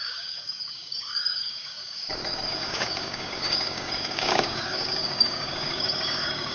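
Outdoor riverside ambience: a steady high-pitched insect drone with a few faint short calls. About two seconds in, a louder, even rushing noise joins, with a couple of brief knocks.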